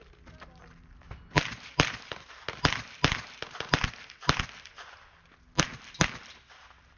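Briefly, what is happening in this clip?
A string of about two dozen gunshots from a shoulder-fired long gun, in quick pairs and clusters with short pauses between them: a competitor firing through a timed course of fire.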